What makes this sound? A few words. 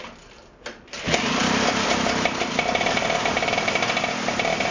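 engine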